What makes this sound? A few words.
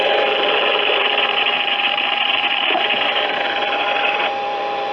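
weather radio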